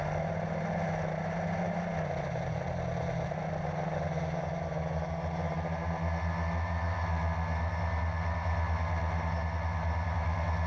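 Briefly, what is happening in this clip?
Quadcopter drone's electric motors and propellers buzzing steadily in flight, heard close up from the drone itself, with the pitch wavering slightly as it manoeuvres.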